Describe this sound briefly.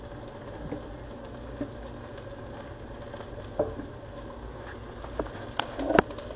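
Chopped onions frying in melted butter in a pan, a steady sizzle, with a spatula stirring and knocking against the pan.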